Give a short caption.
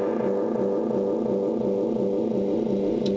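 Guitar delay pedal in runaway feedback.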